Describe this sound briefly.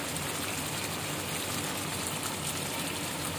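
Tomato and caper sauce sizzling and bubbling steadily in a frying pan around fish fillets, with many fine crackles.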